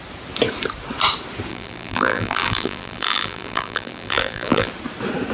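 Scattered sharp clicks, about ten of them at uneven intervals, each short and dry.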